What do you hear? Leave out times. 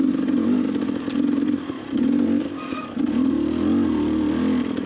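KTM enduro motorcycle engine being ridden on a dirt trail, revving up and down with constant throttle changes and frequent brief let-offs.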